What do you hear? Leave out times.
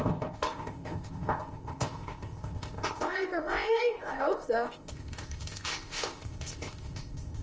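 Trading-card hobby box being opened and its packs and cards handled: a run of short sharp clicks, rustles and crinkles over a steady low hum.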